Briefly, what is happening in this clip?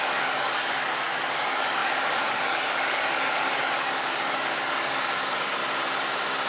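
Cessna 172's piston engine and propeller droning steadily as heard inside the cabin, with a constant rush of air noise over it.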